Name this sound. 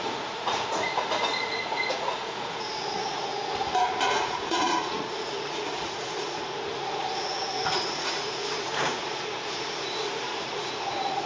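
machine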